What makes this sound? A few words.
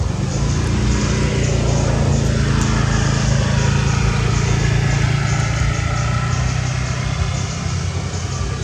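vehicle engine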